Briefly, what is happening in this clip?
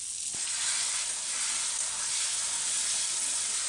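Spiced onion-tomato masala sizzling in hot oil in a wok as a metal spatula stirs and scrapes it, the dry spice powders being fried into the paste. A few scrapes of the spatula come early.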